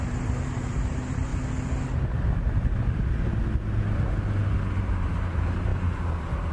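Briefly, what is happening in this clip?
BMW 330Ci's 3.0-litre straight-six engine running hard on a race track, with wind noise from the open top.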